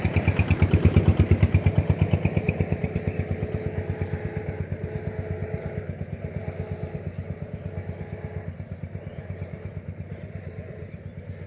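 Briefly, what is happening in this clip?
Motor vehicles passing on a road.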